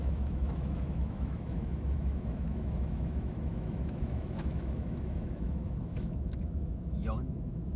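Steady low rumble of a car driving at speed on an expressway, heard from inside the cabin: tyre and engine noise. A brief voice sounds near the end.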